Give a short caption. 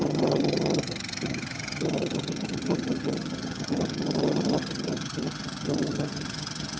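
Walk-behind power tiller's small engine running while its rotary blades work a flooded rice paddy.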